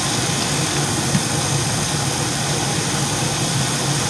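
Steady hiss of hamburger patties frying in a pan, over the low hum of a range hood fan running on its low setting. One brief tap about one and a half seconds in.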